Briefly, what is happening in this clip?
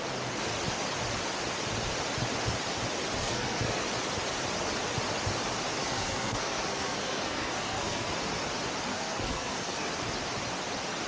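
Steady rush of a shallow river running over rocks, with low wind buffeting on the microphone.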